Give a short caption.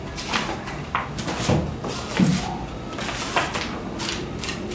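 Glossy magazine pages being turned and handled.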